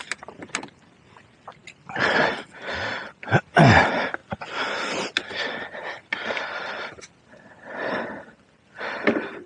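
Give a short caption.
A mountain biker breathing hard in short gasps.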